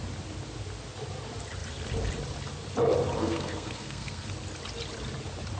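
Water pouring, with a single knock about two and a half seconds in.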